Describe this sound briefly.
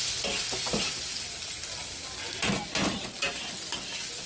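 Chow mein noodles sizzling in a large steel wok as a long metal spatula scrapes and knocks against the pan, tossing them.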